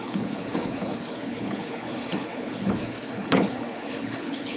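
A few light metallic clicks from a hand tool being turned in a steering-shaft coupler, over a steady background hum.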